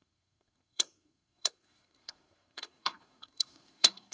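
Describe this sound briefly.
Torque wrench knocking and clinking against the metal frame of a compact tractor.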